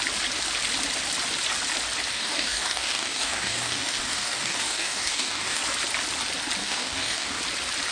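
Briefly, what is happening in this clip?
Running water flowing and splashing steadily, an even, unbroken sound with no pauses or changes.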